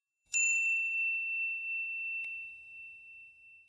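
A single bright bell-like ding, struck about half a second in and ringing out slowly over some three seconds, with a faint tick partway through: a record-label logo chime.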